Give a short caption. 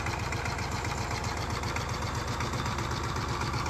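The single-cylinder diesel engine of a two-wheel power tiller runs steadily with a rapid chugging beat.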